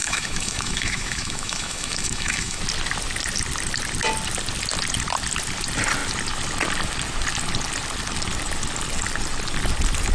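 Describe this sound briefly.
Eggs frying in cast iron skillets over a campfire: a steady sizzle with crackling spits, and a few sharp pops.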